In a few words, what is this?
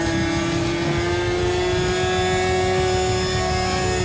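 model airplane engine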